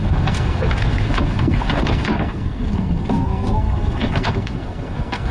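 Wind and water rushing past a sailboat under way, with irregular clicks and knocks as a fishing line is hauled in by hand and wound onto a handline spool.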